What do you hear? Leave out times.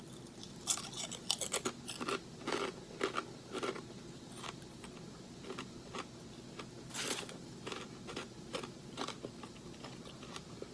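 A person chewing crunchy microwaved pork rinds: a long run of irregular crunches. The piece is darker and a little overcooked, with harder spots.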